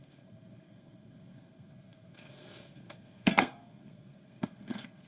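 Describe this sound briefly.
Scissors cutting ribbon: a few sharp snips and clicks.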